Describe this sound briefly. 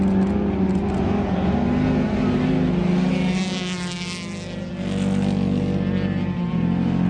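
Ice racing cars on studded tyres running hard around a frozen-lake track, engines held at high revs, their note rising and dipping several times.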